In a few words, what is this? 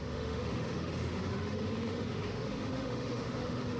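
engine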